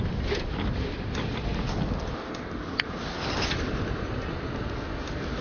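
Wind buffeting the microphone, a steady low rumble that eases a little about two and a half seconds in, with a few light clicks of gear being handled.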